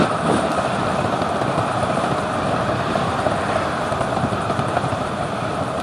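Steady rush of wind over the microphone and road-bike tyres running on asphalt during a fast descent, with a few knocks from bumps in the road surface, one just under half a second in and one near the end.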